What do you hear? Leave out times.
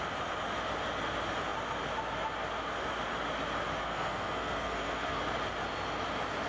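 Giant LeTourneau diesel-electric wheel loader running and slowly manoeuvring, a loud, steady engine drone with a faint whine, echoing in a large hall.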